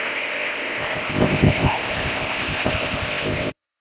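Steady rush of churning, splashing shrimp-pond water, with a few low bumps about one and a half seconds in. The sound stops abruptly near the end.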